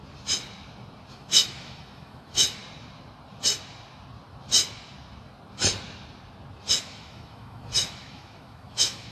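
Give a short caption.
Yoga breathing exercise.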